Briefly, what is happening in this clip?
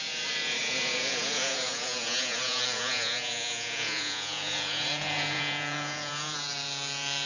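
Racing moped engines buzzing and revving hard, their pitch climbing again and again and dropping back at each gear change, with more than one engine heard at times.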